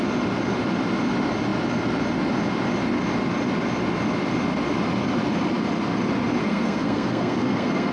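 Steady whir and hum of a stationary Amtrak ACS-64 electric locomotive's cooling blowers and equipment, with faint steady high tones and a soft, evenly repeating high pulse running through it.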